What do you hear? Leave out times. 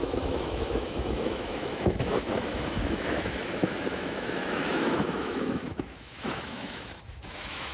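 Snow pusher blade on a hand truck scraping along a concrete walk as it pushes heavy wet snow: a steady rough hiss that gets louder as it comes closer.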